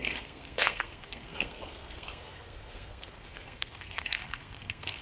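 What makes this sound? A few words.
footsteps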